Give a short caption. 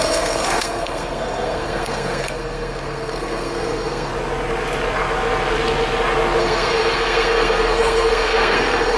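A steady mechanical hum carrying a held mid-pitched tone, dipping a little early on and swelling slowly after.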